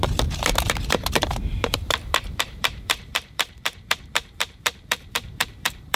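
Sharp taps on a freshly glued PVC drain-pipe joint. A few come irregularly at first, then a steady run of about four a second for some four seconds.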